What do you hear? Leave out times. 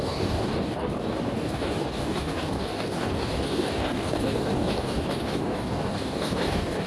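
Passenger train running along the track, a steady rumble of wheels on rail with a few clacks, heard from an open carriage window.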